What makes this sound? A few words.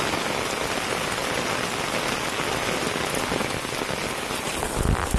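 rain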